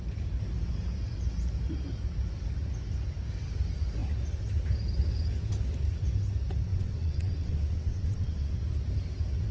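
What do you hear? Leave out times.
Steady low rumble of outdoor background noise, with a faint high-pitched hiss carrying short blips and a few sharp clicks.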